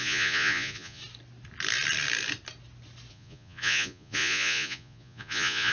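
Stampin' Up! Snail adhesive tape runner drawn across the back of a card-stock mat in about five short strokes, each a rasping run of its roller mechanism lasting under a second.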